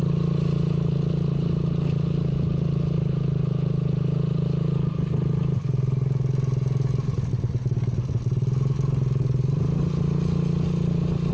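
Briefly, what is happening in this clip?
Small motorcycle with a sidecar riding along a dirt track, its engine running steadily with a few shifts in engine speed along the way.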